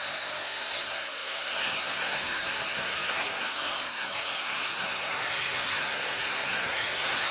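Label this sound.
circular saw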